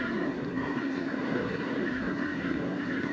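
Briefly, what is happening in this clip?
Water lapping against a small boat, with a faint steady hum underneath and no sudden sounds.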